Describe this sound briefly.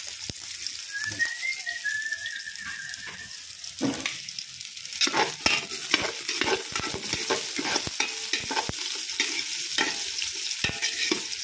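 Chopped garlic and red onion sizzling in hot oil in a metal pot, a steady frying hiss.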